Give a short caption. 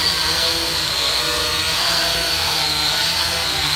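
Holy Stone HS110D toy quadcopter's motors and propellers whirring in flight, a high steady whine that wavers slightly in pitch.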